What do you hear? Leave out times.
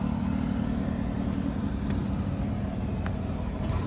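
Street traffic: a motor vehicle's engine hum swells and fades.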